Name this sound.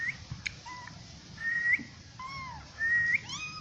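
cat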